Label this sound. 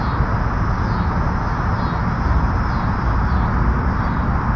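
bird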